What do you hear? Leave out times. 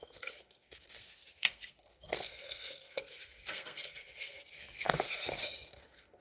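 Small clinks and scrapes against a terracotta flower pot, with handled paper, as a wad of paper is pressed down into the bottom of the pot. The clicks are irregular.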